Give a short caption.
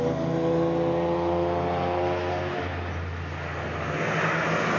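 Race car engines running.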